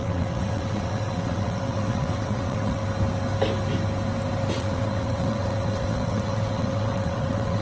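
A steady mechanical hum with a constant mid-pitched whine over it, and two faint clicks about halfway through.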